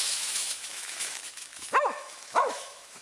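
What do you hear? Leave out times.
Entlebucher mountain dogs playing.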